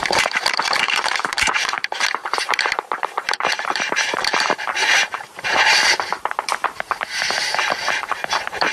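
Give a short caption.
Dense, irregular clicking and scraping close to the microphone.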